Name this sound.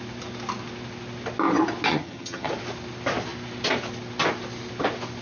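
hand tools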